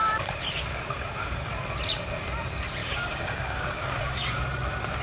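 Birds chirping now and then in short high notes, over a steady low background hum.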